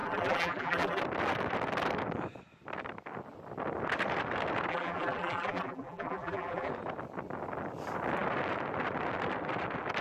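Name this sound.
wind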